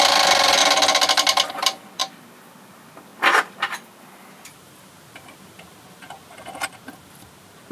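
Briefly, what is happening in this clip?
Emco Unimat SL mini lathe running steadily, its motor and spindle spinning a small bar in the chuck.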